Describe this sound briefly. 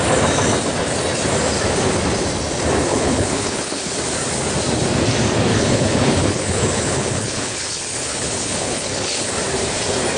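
Freight train cars loaded with containers rolling past close by: a steady rumble and rattle of steel wheels on the rails, with clicking over the rail joints and a high wheel squeal on the curve.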